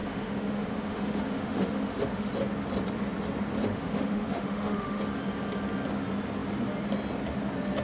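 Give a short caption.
Steady hum of an electric fan, with faint scattered clicks and scrapes of a hobby knife shaving wood.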